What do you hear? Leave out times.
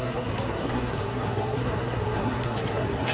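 Semi-truck engine running steadily under way, heard from inside the cab with road noise and a constant low hum.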